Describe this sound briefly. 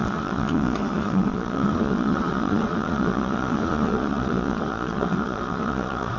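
Vityaz-M low-floor tram running along the track: a steady rolling rumble of wheels on rail with the hum of the drive, and a few faint clicks.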